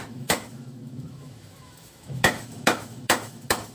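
Wooden-handled hammer pounding on the wooden stair framing. Two blows at the start, a pause of about two seconds, then five quicker blows at about two to three a second.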